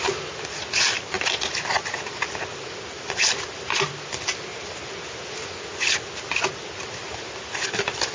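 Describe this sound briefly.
1992 Upper Deck baseball cards being flipped through by hand, one card at a time slid from the front of the stack to the back.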